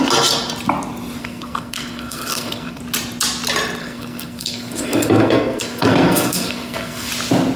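A person eating crab with rice by hand: scattered clicks and crackles of crab shell, chewing and mouth noises, and light taps on the plate, busiest about five and six seconds in. A faint steady hum runs underneath.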